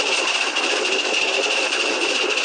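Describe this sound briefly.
3½-inch gauge live steam GWR County class model locomotive running, with a hiss of steam and a rattle of wheels on the track.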